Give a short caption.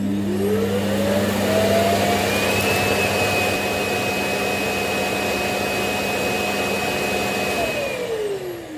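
Roborock S8 Pro Ultra's self-emptying dock running its dust-evacuation vacuum motor.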